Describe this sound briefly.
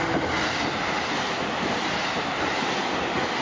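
JR Tokaido Line electric train passing close by at a level crossing.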